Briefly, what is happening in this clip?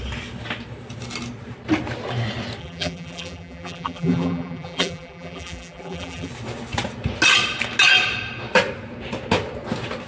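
Steel mason's trowels scraping and tapping on mortar and hollow clay bricks as they are laid: a scattered run of clicks, knocks and clinks.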